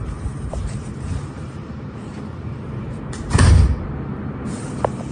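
A door banging shut once, about three and a half seconds in, a sharp loud thump with a short ring after it. A few light clicks come before and after it.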